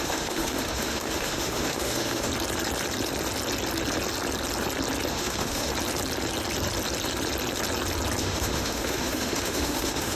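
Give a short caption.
Thick sauce bubbling and sizzling around glazed chicken wings as they simmer: a steady hiss with a few small pops.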